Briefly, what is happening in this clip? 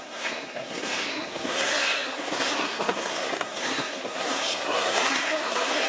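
Intermodal freight train of container and trailer cars rolling past at close range, its wheels clacking over the rail joints in a steady repeating rhythm with a rushing undertone.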